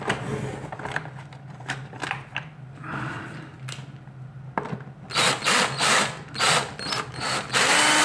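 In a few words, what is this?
electric screwdriver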